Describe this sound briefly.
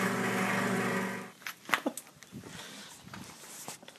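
Microwave oven running with a steady electrical hum while heating a lithium-ion battery pack.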